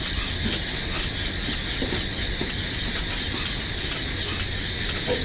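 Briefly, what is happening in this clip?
Crickets chirping in a steady high trill, with light clicks and taps of a wooden rolling pin on a steel plate as roti dough is rolled out.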